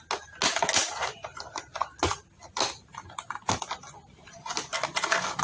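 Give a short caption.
Clear plastic blister packaging crinkling and crackling as a neckband earphone is worked out of it: irregular runs of sharp crackles and clicks.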